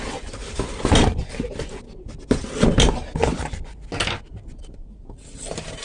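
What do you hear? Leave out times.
Handling noise from unpacking a hard plastic tool case: a run of knocks, clicks and scrapes.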